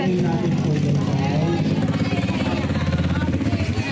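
A man's voice amplified over an outdoor loudspeaker, speaking into a microphone, with a heavy low hum under it.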